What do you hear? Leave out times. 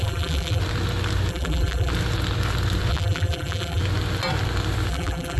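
Fried rice sizzling in a HexClad hybrid wok as it is stirred with a spatula.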